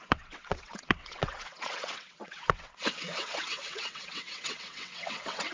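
Sharp knocks of wooden stakes being pounded into a creek bed, four in quick succession, then one more about a second later. After that comes the steady trickle of a shallow creek with light rustling.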